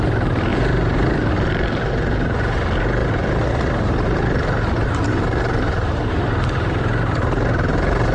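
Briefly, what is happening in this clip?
Enduro motorcycle engine running continuously under varying throttle, its pitch wavering up and down, over a heavy low rumble.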